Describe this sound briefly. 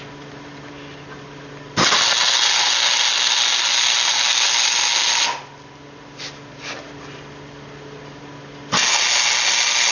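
Arc welding on steel, tack-welding heat-exchanger pipes into a steel end plate.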